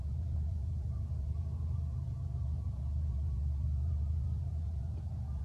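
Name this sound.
rumble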